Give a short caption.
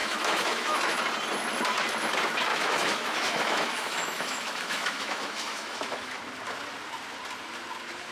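Heavy goods trucks on a steep hairpin road: diesel engines running.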